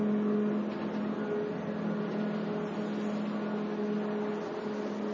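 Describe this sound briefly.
Brickworks clay-preparation machinery running: motor-driven feeder and belt conveyors handling loose clay. It makes a loud, steady hum of constant pitch under a rushing, rattling wash.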